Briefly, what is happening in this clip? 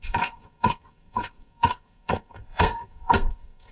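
Knife chopping cooked sausage on a cutting board.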